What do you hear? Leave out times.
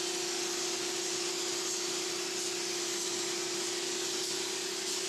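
Gravity-feed air spray gun spraying paint onto a CNC-cut MDF panel: a steady loud hiss of atomising air.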